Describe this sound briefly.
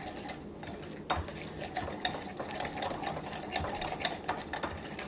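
A whisk beating a sauce in a glass measuring bowl.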